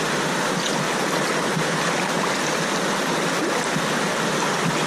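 Creek water running steadily around the waders, with small gurgles and blips throughout.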